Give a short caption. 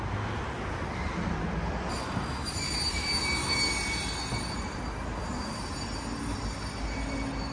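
City street traffic noise.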